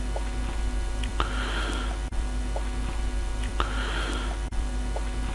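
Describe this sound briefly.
Steady low electrical hum and hiss from the recording setup.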